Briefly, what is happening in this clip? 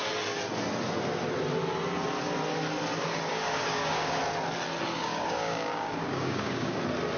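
Dirt late model race car's V8 engine running hard on a dirt oval, its pitch rising and falling again and again as the car lifts off for the turns and accelerates out of them.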